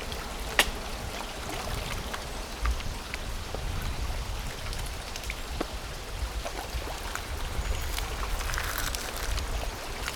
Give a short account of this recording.
a couple of friendly black swans playing about and wailing